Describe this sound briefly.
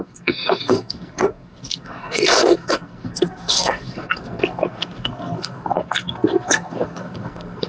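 Close-miked eating: loud, repeated slurping of noodles from a bowl of spicy sauce, with wet chewing between slurps.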